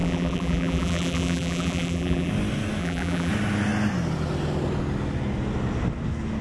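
Small youth ATV engine running at a steady pitch, then dropping to lower revs about four seconds in and holding there.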